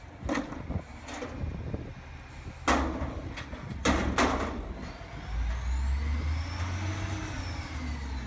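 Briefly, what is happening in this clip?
Front-loading garbage truck's diesel engine revving up and down to drive the hydraulic lift arms, with a gliding hydraulic whine, while it empties a raised dumpster into its hopper.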